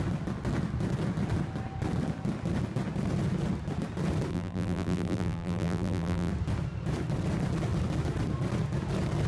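Fireworks display in a dense barrage: aerial shells bursting in rapid, overlapping booms and bangs, with no break between them.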